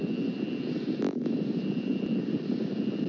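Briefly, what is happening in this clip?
A steady low rumbling noise, with a faint thin high whine that comes and goes and about six sharp clicks scattered through it.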